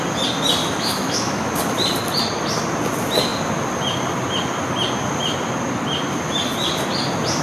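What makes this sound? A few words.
birds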